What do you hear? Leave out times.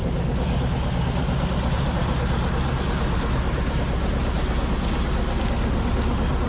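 Concrete pump truck's diesel engine and pump running steadily at a constant loud level.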